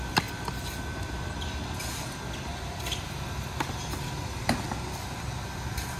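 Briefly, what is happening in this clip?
Tennis balls struck by rackets in a baseline rally on a hard court: sharp pops at irregular intervals, some loud from the near player and others fainter from the far end, over a steady low rumble.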